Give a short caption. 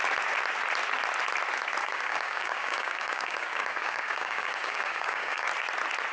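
Audience applause.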